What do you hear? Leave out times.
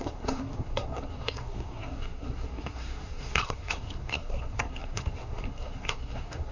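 A man biting and chewing curry chicken: steady chewing with frequent sharp clicks, and three louder bites spread through.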